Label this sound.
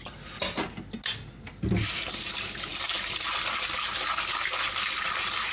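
water tap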